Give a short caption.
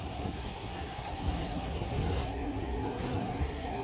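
Small sea waves breaking and washing up a sandy beach in a steady surf wash, with wind buffeting the microphone as a low rumble.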